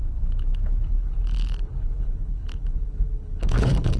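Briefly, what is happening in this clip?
Inside-the-cabin drone of a car driving on snowy streets: engine hum and tyre rumble.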